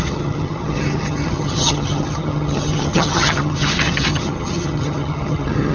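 Steady low room hum with a few soft rustles and light clicks of something being handled, the sharpest about three seconds in.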